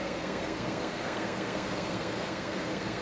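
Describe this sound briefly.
Steady rumbling train noise.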